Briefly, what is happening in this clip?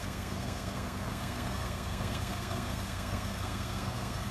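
Massey Ferguson 385's four-cylinder diesel engine running steadily under load, driving a wheat straw chopper through its PTO, with the chopper machine running.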